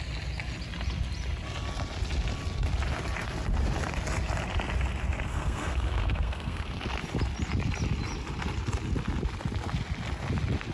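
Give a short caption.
Wind buffeting the microphone, an uneven low rumble.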